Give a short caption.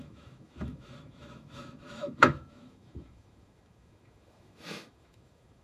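Metal parts clicking and rubbing as the handle shaft is worked into a Massey Ferguson 35's cast-iron hydraulic lift cover.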